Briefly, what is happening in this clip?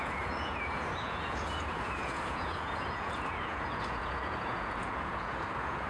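Steady outdoor background noise with faint, scattered chirps of small birds.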